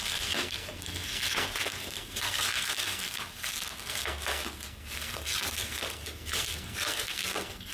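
Bubble wrap crinkling and crackling in irregular rustles as it is cut with scissors and pulled back from a bicycle frame.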